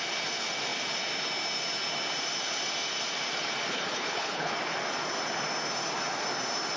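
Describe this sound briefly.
Jet engine whining at taxi power.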